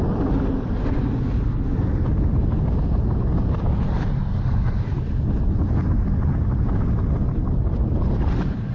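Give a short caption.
Roller coaster ride heard from the train: heavy wind buffeting the microphone over the rumble of the Lightning Rod train's wheels on its steel-topped track, with sharp clacks now and then.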